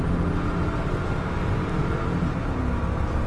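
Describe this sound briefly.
Double-decker bus engine running, heard from inside on the upper deck, its note rising and falling as the bus drives.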